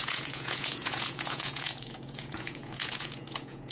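Plastic wrapper of a trading-card pack crinkling as it is torn and peeled open by hand, in irregular crackly bursts.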